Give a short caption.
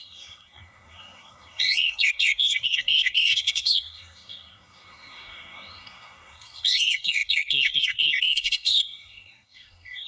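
Oriental magpie-robin singing.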